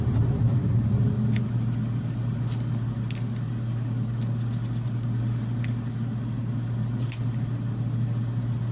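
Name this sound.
phone repair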